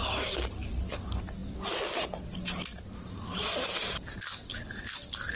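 Close-miked eating sounds: chewing and biting, with wet mouth noises at irregular moments. Near the end comes a crisp bite into a papad.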